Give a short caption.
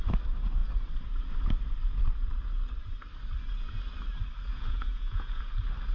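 Wind buffeting the microphone of a mountain bike's camera as the bike rolls fast down a dirt trail, with tyre noise over the loose dirt and frequent knocks and rattles from the bike over bumps.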